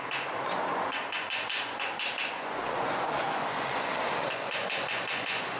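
Hammer tapping a steel brake pad hardware clip down onto a rear brake caliper bracket to seat it fully: sharp metallic taps, several a second, in quick runs with short pauses between.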